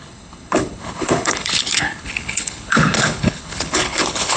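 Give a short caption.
A car's wiring loom being worked free and pulled through a hole in the body panel: irregular rustling, scraping and small clicks of cables, tape and plastic being handled.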